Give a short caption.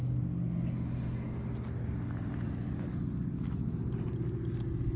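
A steady low engine hum.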